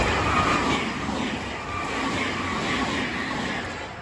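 Nankai Rapi:t limited express electric train passing close at speed: a loud rush of wheel and rail noise, loudest as the front goes by, with a faint rhythmic clatter, easing off near the end.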